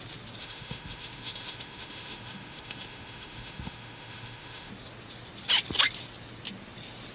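Hamsters rustling and scrabbling in shredded paper bedding, a faint, light crackle. A little past halfway come two sharp clicks in quick succession.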